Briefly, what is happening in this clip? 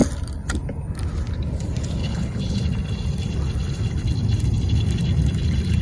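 Outdoor wind rumbling on the microphone.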